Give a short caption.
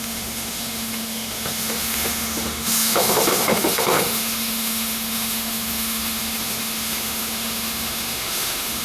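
Sea bream fillets sizzling in a frying pan, with a wooden spatula scraping and shifting them in two louder spells.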